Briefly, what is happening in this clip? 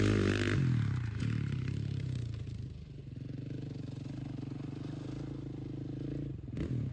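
KTM 450 sport quad's single-cylinder four-stroke engine revving up and down as it is ridden hard, its pitch climbing and dropping as it accelerates and slows and as it comes closer and moves away.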